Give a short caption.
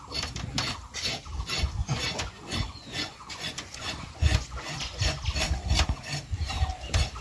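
Large knife blade scraped over a pig carcass's skin in quick repeated rasping strokes.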